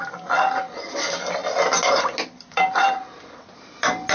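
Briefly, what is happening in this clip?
Stirring homemade violet wood stain in a vessel, with a utensil scraping and rubbing round the sides and giving off a ringing squeak. This works in a freshly added pinch of crushed dye.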